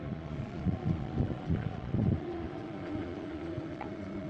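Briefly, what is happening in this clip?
Jungheinrich ETV 216 electric reach truck in operation.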